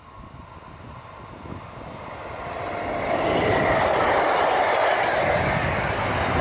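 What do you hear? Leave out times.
Container freight train hauled by a Class 193 electric locomotive passing close by on the track.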